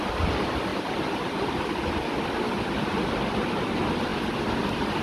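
Steady rushing background noise with no distinct events.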